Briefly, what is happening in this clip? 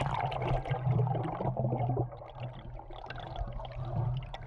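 Sea water sloshing and bubbling, muffled as heard through a submerged phone's microphone, with many small crackles throughout.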